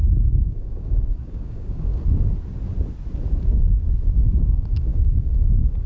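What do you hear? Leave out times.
Strong wind buffeting the microphone in gusts.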